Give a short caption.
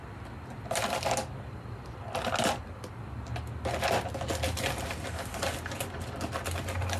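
Glass crystals clicking and rattling as they are handled and set on the canvas.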